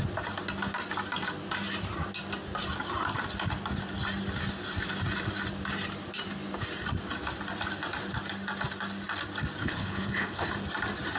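Yogurt and spice paste being mixed by hand in a stainless steel bowl: irregular wet scraping and small knocks against the steel, over a steady low hum.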